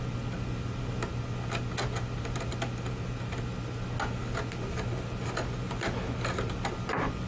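Scattered light clicks and ticks of a screwdriver working the captive screws of an iMac's aluminium RAM access door, over a faint steady hum.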